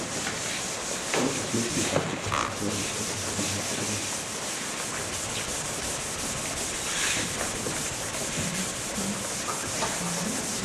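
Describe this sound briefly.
A damp sponge wiping a chalkboard clean: a steady rubbing swish of repeated strokes across the board.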